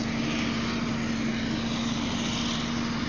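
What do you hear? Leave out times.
Claas Jaguar 890 forage harvester running steadily while chopping maize, together with the tractor pulling the trailer alongside it. A steady machine hum holds over a rough low rumble.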